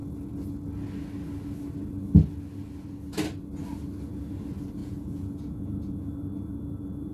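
Steady low hum of a standing BLS RABe 515 (Stadler KISS) electric multiple unit heard from its driver's cab, with one sharp thump about two seconds in and a lighter knock a second later.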